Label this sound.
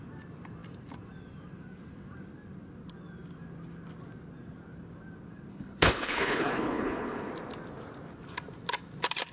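rifle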